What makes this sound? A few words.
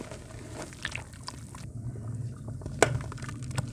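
crumbling mud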